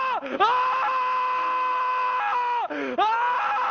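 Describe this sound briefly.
A man screaming at the top of his voice in four long, held yells at a steady high pitch, with a brief break for breath between each.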